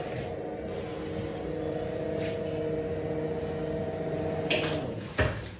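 Stiltz Duo Vista home lift's drive humming steadily as the car travels down to the ground floor. The hum stops about five seconds in, and a few short knocks follow.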